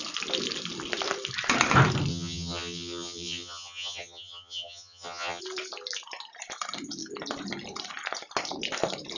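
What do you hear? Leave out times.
Paneer cubes frying in hot oil in a kadai: a steady crackling sizzle.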